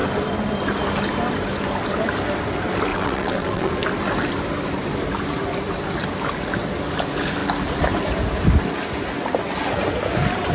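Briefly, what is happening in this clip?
Shallow floodwater sloshing and splashing around people's legs as they wade through it.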